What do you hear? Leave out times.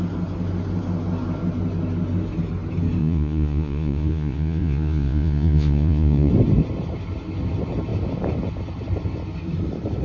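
Chevrolet 400 small-block V8, breathing through headers and Flowmaster mufflers, idling steadily.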